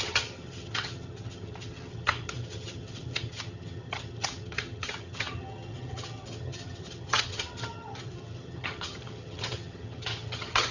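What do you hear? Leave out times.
Dry spices being shaken and tapped out of their containers over a bowl of raw oxtail.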